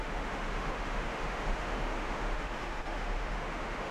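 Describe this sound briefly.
Steady outdoor rushing noise with a constant low rumble underneath, even and without breaks, and no gunshot.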